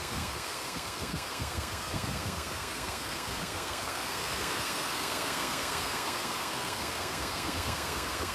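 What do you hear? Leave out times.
Heavy rain pouring down.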